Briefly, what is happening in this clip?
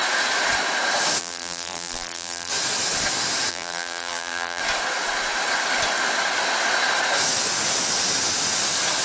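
Narrow-gauge steam locomotive hissing as steam vents from its cylinder drain cocks.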